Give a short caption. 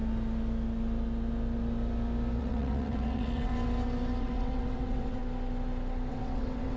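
A Citroën Cup race car's four-cylinder engine heard from inside the cabin, running hard at high revs on track.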